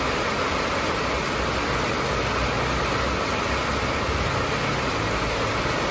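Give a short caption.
Heavy rain pouring onto a corrugated metal roof and the ground: a steady, dense hiss.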